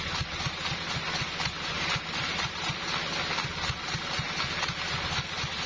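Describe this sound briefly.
Band sawmill's engine running steadily at idle, a low hum, with scattered knocks and clatter over it.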